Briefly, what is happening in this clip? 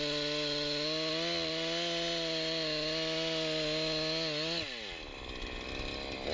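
Husqvarna 346XP two-stroke chainsaw revving up and down in short bursts, with two longer spells at a steady, lower engine pitch while it cuts through wood.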